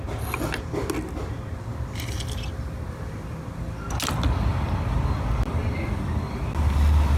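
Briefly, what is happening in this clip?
Small die-cast toy cars being handled, pushed and set down on a tabletop: scattered light clicks and knocks of metal and plastic.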